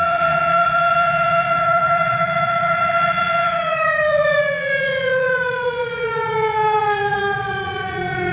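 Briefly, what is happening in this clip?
Federal Signal 2001-SRN outdoor warning siren sounding as a noon whistle.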